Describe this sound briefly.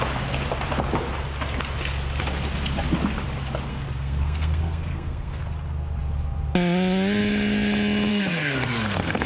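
Chainsaw cutting through a walnut tree, running at high revs under load.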